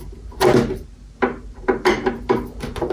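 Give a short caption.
Husky screwdriver tightening the screws of a monitor arm's metal VESA plate: an irregular run of clicks and scrapes as the bit turns in the screw heads.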